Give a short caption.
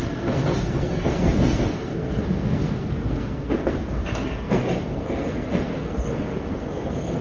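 Em-series (81-501/502/503) metro train heard from inside the car as it pulls away from a station.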